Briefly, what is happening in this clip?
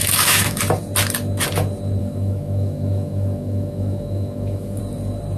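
Aluminium foil crinkling and crackling as it is folded by hand into a packet.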